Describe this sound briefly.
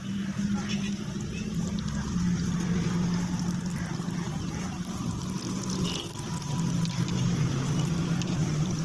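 Roadside street traffic: a steady hum of passing vehicles.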